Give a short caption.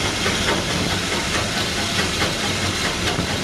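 Steam locomotive heard from the footplate while running: a loud, steady hiss of steam with the noise of the engine under way.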